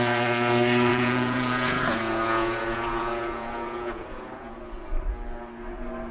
british motorcycle grand prix 2022 ... moto grand prix free practice one ... zoom h4n pro integral mics ... on mini tripod ...
West Northamptonshire, England, United Kingdom, 5 August 2022